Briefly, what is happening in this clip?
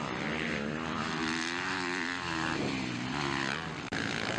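Motocross bike engines revving up and down hard as the bikes race and jump around a dirt track, the pitch rising and falling with the throttle.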